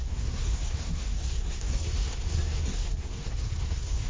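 Wind buffeting the microphone: a loud, steady low rumble with a hiss above it, over the running water of a small stream.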